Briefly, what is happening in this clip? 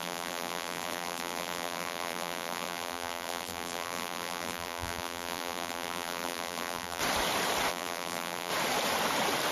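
Shallow river steadily rushing and burbling over a stony bed and small riffles.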